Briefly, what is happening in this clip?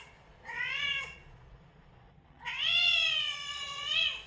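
Recorded cat meows played through a laptop's speakers, about a dozen in a row with short pauses between them. Each call rises and falls in pitch, and a few are drawn out longer.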